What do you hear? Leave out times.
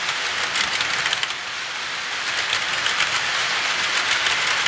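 HO-scale model freight cars rolling past on layout track, their small metal wheels making a steady, dense clicking rattle over the rails and joints.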